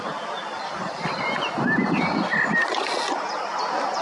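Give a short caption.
Willow warbler singing.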